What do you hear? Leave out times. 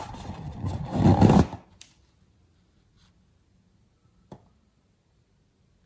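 Hands rubbing and squeezing a latex balloon.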